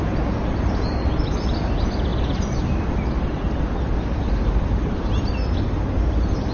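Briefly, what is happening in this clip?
City park ambience: a steady low rumble of distant traffic with birds chirping now and then.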